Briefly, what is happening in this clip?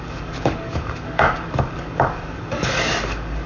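Metal and plastic bench scrapers chopping cold butter into flour on a countertop, cutting it in for tart pastry.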